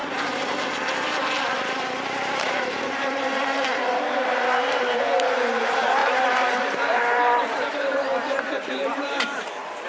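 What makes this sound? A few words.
race car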